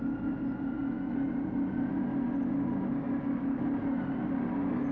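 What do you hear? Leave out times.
Clark Michigan 675 wheel loader's diesel engine running under load as the machine travels with a full bucket of shot rock: a steady low drone with a fast flutter, and a faint wavering whine above it.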